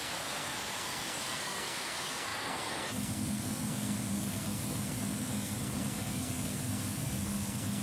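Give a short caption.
Jet engine noise from an F/A-18F Super Hornet on a carrier flight deck: a loud hiss.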